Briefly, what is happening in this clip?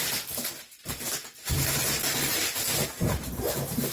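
Large sheets of packing paper crinkling and rustling as they are pulled from a cardboard moving box, in irregular bursts with a few short pauses.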